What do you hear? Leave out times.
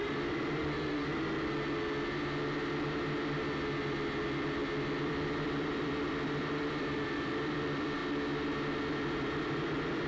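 Kyosho Quattrox EYE toy quadcopter's four motors and propellers whirring steadily in flight, heard close up through the drone's own onboard camera. The pitch wavers slightly now and then as it holds and shifts its hover.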